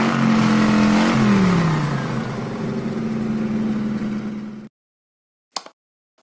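A car engine revving up twice, then dropping back to a steady idle before cutting off suddenly about four and a half seconds in. Two short clicks follow near the end.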